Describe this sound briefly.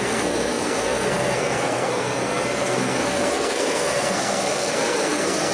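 Dyson Cinetic Big Ball upright vacuum cleaner running steadily while vacuuming a rug, with a steady whine over the rush of air.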